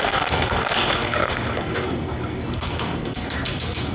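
Plastic treat pouch rustling and crackling as hands dig treats out of it, in quick runs of small clicks and crinkles. A soft thump comes near the end.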